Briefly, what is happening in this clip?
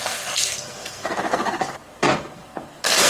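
Kitchen food-preparation sounds: crisp endive leaves being broken off and handled over a plate, and an endive salad being stirred, in many irregular rustling strokes.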